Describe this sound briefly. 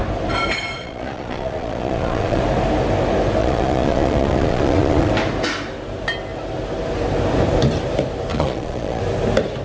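Wok cooking on a gas burner: a steady rush of burner flame and frying, with a metal ladle clinking and scraping against the steel wok several times.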